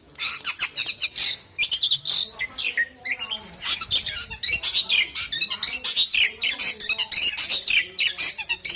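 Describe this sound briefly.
Asian pied starling singing loudly in rapid, varied phrases of harsh chattering notes and whistles.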